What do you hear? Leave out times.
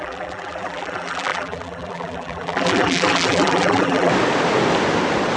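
Ocean surf breaking, heard as a steady rushing noise with some wind on the microphone.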